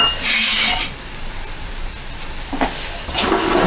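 Kitchen bowls and dishes clinking and scraping as they are handled and moved on the worktop: a clink right at the start, a short scrape about half a second in, and a light knock near three seconds.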